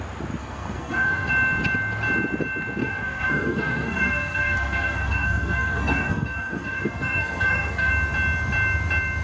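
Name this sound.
train horn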